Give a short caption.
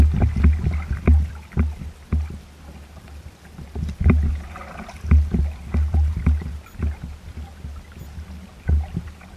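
Small waves slapping against a sailing kayak's hull.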